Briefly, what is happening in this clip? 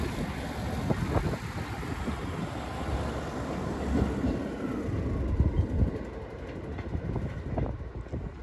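ScotRail Class 156 Sprinter diesel multiple unit passing and pulling away, its diesel engine running under the steady rumble of the train, with a few sharp clacks of wheels over the rail joints.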